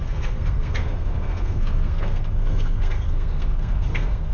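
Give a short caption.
A bus driving along a city street, its engine giving a steady low rumble.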